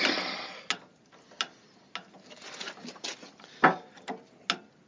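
Ratchet handle on a pin-type gland nut wrench clicking, with metal knocks against a hydraulic cylinder, as it is worked to break the gland nut loose. A short scrape at the start, then a string of irregular sharp clicks, the loudest a little under four seconds in.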